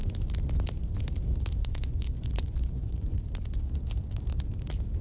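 Irregular crackling and popping over a steady low rumble.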